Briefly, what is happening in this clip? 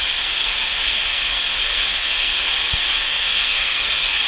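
Steady rain falling on corrugated metal roofs, an even hiss.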